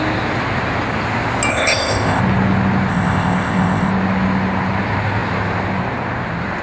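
Steady rushing noise that slowly fades, with a few brief high chiming pings about one and a half seconds in and a low steady hum that comes in about two seconds in and drops out a few seconds later.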